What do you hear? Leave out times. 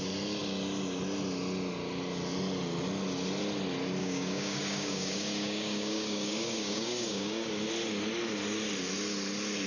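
Turbocharged diesel engine of a 3.5-tonne Pro Stock pulling tractor at full throttle under load, dragging the brake sled.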